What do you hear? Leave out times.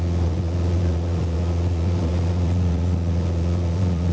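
Beechcraft Musketeer's single piston engine and propeller droning steadily in flight, heard from inside the cockpit: a low, even hum with steady higher tones over it.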